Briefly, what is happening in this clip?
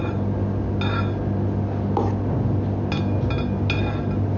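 Metal palette knife smoothing whipped cream on a cake on a metal turntable, with short ringing clinks and a few sharp taps as the blade touches the turntable, over a steady low hum.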